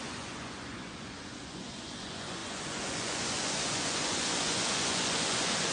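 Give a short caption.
Waterfall rushing in a steady, loud wash of white water, fed by snowmelt.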